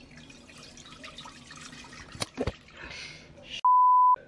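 A censor bleep: a loud, steady, single-pitched beep lasting about half a second, dubbed in about three and a half seconds in over a spoken word, with the sound cut out around it. Before it there is light kitchen clatter and a single knock.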